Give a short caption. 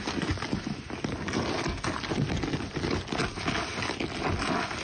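Soapy sponges being squeezed by hand over and over: wet squishing and the crackle of foam.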